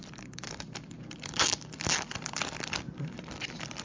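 Clear plastic wrap being torn and crinkled off a foil trading-card pack. Its two loudest rips come about one and a half and two seconds in.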